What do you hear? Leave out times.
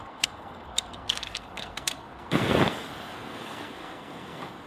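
A tent being pitched by hand.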